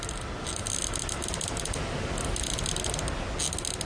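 Fast, high-pitched clicking in short runs with brief gaps, over a low, steady background rumble.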